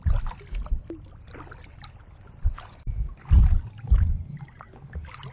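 Kayak paddle strokes: the blades dip and splash in the water several times at uneven intervals, each with a low buffeting rumble on the microphone.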